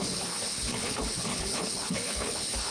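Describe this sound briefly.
Pressure cooker hissing steadily as it lets off steam.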